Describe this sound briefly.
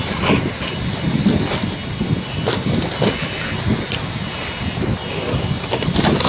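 Irregular scuffing and scraping on sand and gravel with scattered knocks, as a man grapples with a large sea turtle and heaves it off its back.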